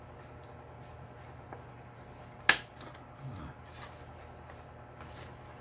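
A single sharp click about two and a half seconds in, with faint soft handling noises around it.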